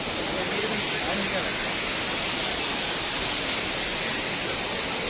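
Steady rush of a nearby mountain stream or waterfall, an even roar, with faint voices underneath; it breaks off abruptly near the end.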